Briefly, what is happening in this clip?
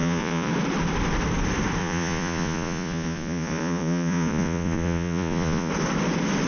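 Ocean surf breaking and washing on a beach.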